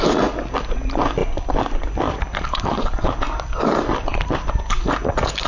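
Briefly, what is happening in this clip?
Close-miked eating of broth noodles.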